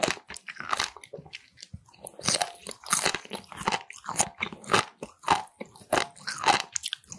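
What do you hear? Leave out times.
Raw warty sea squirt (Styela plicata) being chewed close to the microphone.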